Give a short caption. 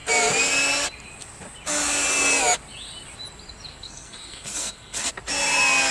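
Cordless drill/driver driving screws into wooden battens.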